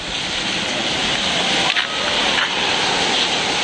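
Wind rumbling on the microphone over the steady rush of surf on a sandy beach.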